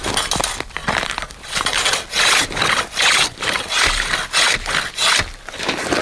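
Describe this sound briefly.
Hand ice saw cutting lake ice: the toothed blade rasps back and forth through the water-filled cut.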